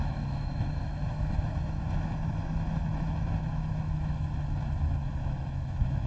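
Motorcycle engine running at steady road speed under rushing air noise, holding one even note that drops away about a second before the end.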